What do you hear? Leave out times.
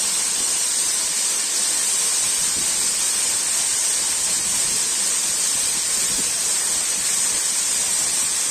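Waterfall pouring onto rocks and splashing into a pool: an even, unbroken rush of falling water.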